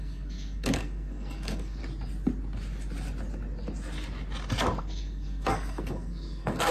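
A cardboard CD box set being handled: the printed slipcover slides off and the box is shifted about, giving a series of short scrapes and rubs. There is a light click about two and a half seconds in, and the longest, loudest scrape comes about six and a half seconds in.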